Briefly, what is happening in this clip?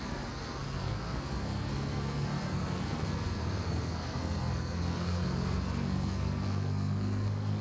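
Steady hum of road traffic.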